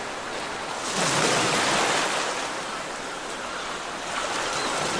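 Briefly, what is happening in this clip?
Sea surf.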